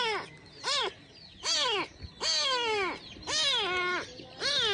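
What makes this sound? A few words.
kitten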